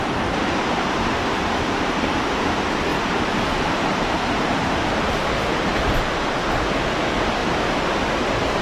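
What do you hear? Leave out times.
Steady, even rush of water from a waterfall, with a few faint clicks over it.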